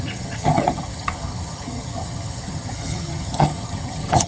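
Plastic containers being handled while honey is poured into orange juice concentrate: soft handling noises, then two sharp clicks near the end, over a steady high insect drone.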